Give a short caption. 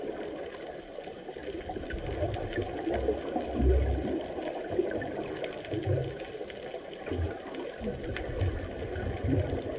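Underwater ambience picked up by a camera in a waterproof housing: a steady muffled hiss of water, with irregular low thumps of water moving against the housing.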